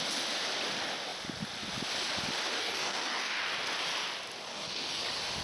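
Small waves washing up onto a pebble beach and drawing back, the foamy surf hissing. The wash swells about halfway through and eases near the end.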